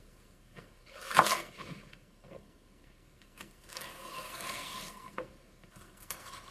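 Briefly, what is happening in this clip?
Knife cutting large green onion stalks on a wooden cutting board.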